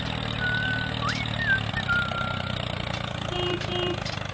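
Tractor engine idling steadily, with a few whistled chirps over it in the first two seconds and two short beeps about three and a half seconds in.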